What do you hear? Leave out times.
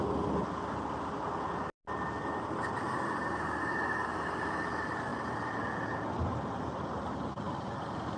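A large SUV's engine idling and manoeuvring close by, over steady street traffic noise.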